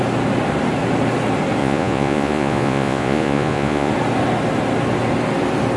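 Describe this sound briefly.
Steady, loud drone of running ventilation machinery: fans and air-handling equipment in a plant room, a constant hum with a few steady tones over a broad rushing noise.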